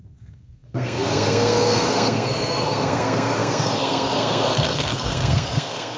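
Vacuum cleaner switched on about half a second in, its motor rising briefly in pitch and then running steadily. From about four and a half seconds in, coins rattle and clatter as they are sucked up through the nozzle.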